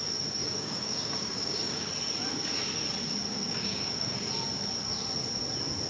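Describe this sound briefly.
Insects droning in one steady high-pitched tone.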